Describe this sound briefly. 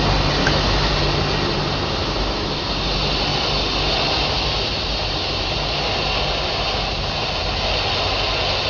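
Amtrak Superliner bilevel passenger cars rolling past on the rails.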